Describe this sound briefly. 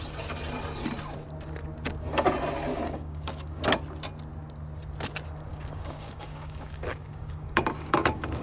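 Dando Terrier drilling rig's engine running steadily, with steel casing tubes being handled: sharp metal clanks and knocks several times.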